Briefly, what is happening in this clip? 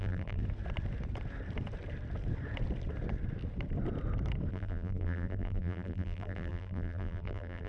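Wind buffeting the microphone over the rumble of a cyclocross bike riding a rough, muddy climb, with frequent sharp clicks and knocks of the bike rattling over the ruts.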